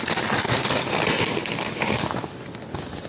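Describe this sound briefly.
Clear plastic bag holding a wax melt crinkling and rustling as it is handled and opened.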